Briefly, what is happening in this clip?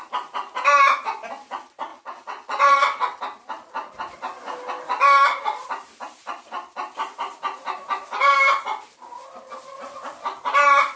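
Chickens cackling.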